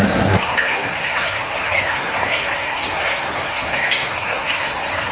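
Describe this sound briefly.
Water pouring from a pipe into a round fish-holding tub: a steady splashing hiss with a faint low hum underneath.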